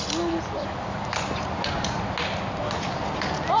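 A handful of sharp, light clicks, spaced about half a second to a second apart, over a steady outdoor hiss, with a faint voice in the background near the start.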